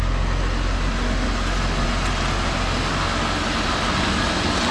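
Ford Thunderbird Super Coupe's supercharged 3.8-litre V6 idling steadily, a low even hum.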